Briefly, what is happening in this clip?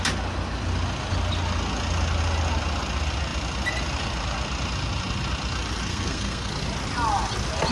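Highway traffic heard from a moving bicycle: a steady low rumble with passing vehicles.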